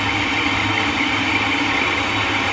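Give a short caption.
Milling machine running steadily, its spindle turning an end mill, a steady hum with a whine and a few steady tones.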